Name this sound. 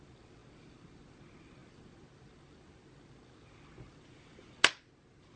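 room tone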